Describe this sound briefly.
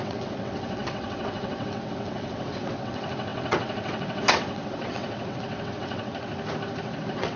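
Steady hum of a split-type air conditioner's indoor unit, with scattered sharp clicks and knocks as its plastic front panel and louvers are handled.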